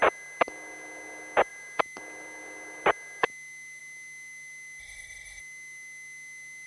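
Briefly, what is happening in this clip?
Amateur radio feed between transmissions: a steady faint high tone.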